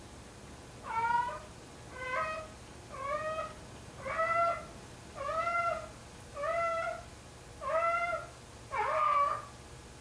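Large domestic cat giving a run of eight drawn-out, yowling meows, about one a second, each rising then falling in pitch. This is the calling a cat does while carrying a toy to bed, here a pair of socks it treats as its kitten.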